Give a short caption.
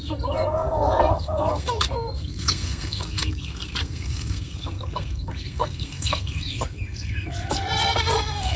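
A flock of hens and roosters clucking as they feed, with many small taps of beaks pecking grain from the ground.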